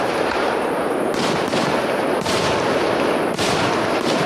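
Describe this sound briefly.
Aerial firework shells bursting one after another in a dense, loud barrage of bangs over a continuous rumble.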